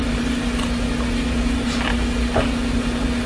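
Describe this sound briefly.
A person chewing a crisp cracker, with a few faint crunches, over a steady low hum.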